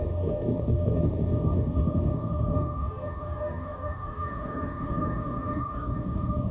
Sound effects > Objects / House appliances
A bed servo motor lowering with creaks.